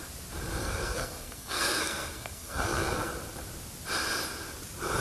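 A person breathing heavily close to a helmet microphone: about three breaths, each a short hissy intake followed by a longer exhale.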